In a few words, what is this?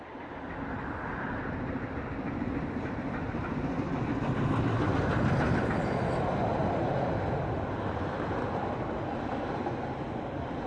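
steam train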